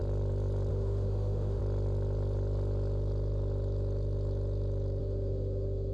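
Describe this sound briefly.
Cold start of a 9th-generation Honda Civic Si's 2.4-litre K24 four-cylinder through an aftermarket downpipe.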